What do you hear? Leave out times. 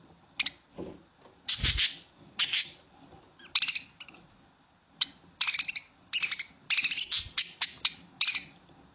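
Budgerigars chirping and chattering: a steady run of short, sharp chirps.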